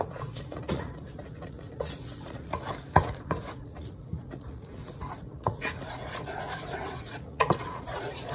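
A wooden spoon stirs a thick, creamy sauce in a stainless steel pot. The spoon knocks lightly against the pot's side a few times.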